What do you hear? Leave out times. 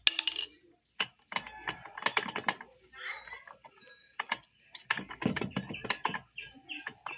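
Metallic clicking and rattling from an old sewing machine's hook and bobbin-case mechanism as it is handled, in several quick bursts of clicks.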